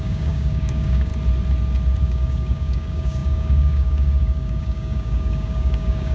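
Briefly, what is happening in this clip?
Cabin noise of a jet airliner landing: steady engine rumble under a whine that slowly slides down in pitch.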